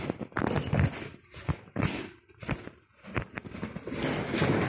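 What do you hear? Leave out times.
Irregular knocks, clicks and rustling from a plastic carrier bag being carried and set down on a tiled floor by a door.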